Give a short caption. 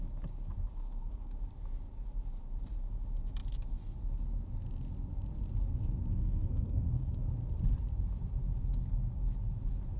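Car engine and tyre noise heard from inside the cabin.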